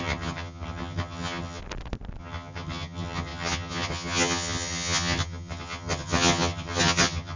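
Roller coaster train running along its track, heard from on board: a dense rattle of clicks and knocks from the wheels and cars, with wind buffeting the microphone.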